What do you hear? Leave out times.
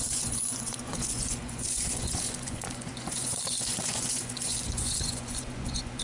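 A jumble of costume jewelry, beaded necklaces and metal chains and pieces, clinking and rattling as a hand rummages through the bin.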